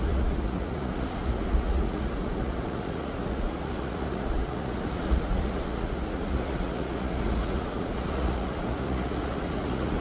Rocher des souffleurs, saint leu, ile de la reunion
coucher de soleil soir de pleine lune mer agitée !!!